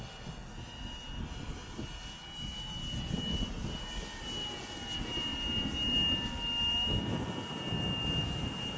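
Motor of a radio-controlled Piper Cub model flying overhead, a steady high-pitched whine that wavers a little. Gusty wind buffets the microphone underneath, heavier in the second half.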